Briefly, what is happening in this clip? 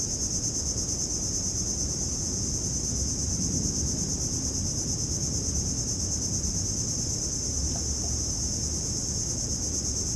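Chorus of insects giving a continuous, high-pitched shrilling that holds steady without a break.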